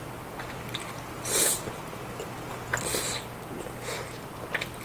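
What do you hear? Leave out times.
Close-up eating sounds of a sauce-dipped breaded shrimp cutlet being bitten and chewed.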